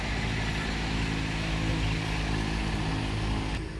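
A steady engine hum with an even, unchanging pitch over outdoor background noise, which cuts off abruptly near the end.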